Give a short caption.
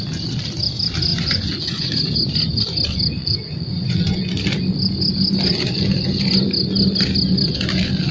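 Insects trilling in a high, pulsing chorus that keeps going throughout.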